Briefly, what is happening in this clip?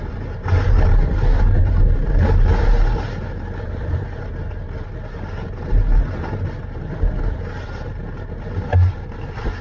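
Kawasaki motorcycle engine running while ridden slowly, its pitch rising and falling with the throttle, with wind buffeting the helmet-mounted microphone in surges.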